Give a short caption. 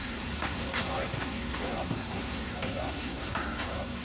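Metal spatula tapping and scraping on a steel teppanyaki griddle while fried rice is worked.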